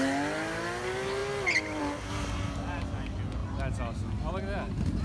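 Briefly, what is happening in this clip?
Several cars accelerating away one after another, the first a Mitsubishi Lancer Evolution X. Each engine revs up and falls away in pitch through the gears, in repeated rising and falling sweeps.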